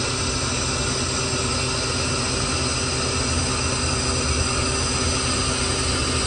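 Handheld laser welder with wire feed running a bead on aluminium sheet: a steady, even hiss with a faint hum underneath.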